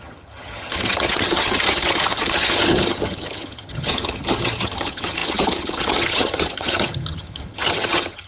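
Clear plastic packaging film crinkling and rustling in irregular crackles, starting about half a second in, with the loudest crackle near the end.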